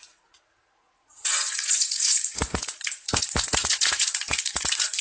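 Mustard seeds and urad dal dropped into hot oil in a stainless steel pan: a sudden loud sizzle about a second in, then many sharp crackling pops as the seeds start to splutter, the tempering for lemon rice.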